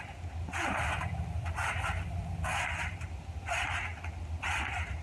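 Trampoline being bounced on: a soft swish from the mat and springs about once a second, with a steady low hum underneath.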